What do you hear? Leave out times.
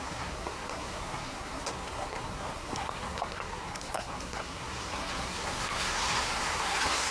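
Steady low rumble and hiss of a vehicle rolling slowly over a wet dirt track.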